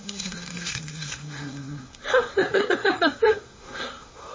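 Human vocal sounds: a low hummed note that slides down in small steps for about two seconds, then a quick run of short, high-pitched voiced bursts, the loudest part, about two seconds in.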